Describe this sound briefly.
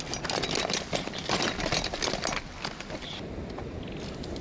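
Folding camping wagon clattering and rattling, irregular knocks from its wheels and frame as it is pulled over bumpy grass.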